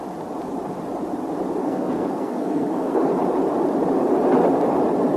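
Moving train's steady running noise, a rumbling hiss without clear wheel clicks, growing gradually louder.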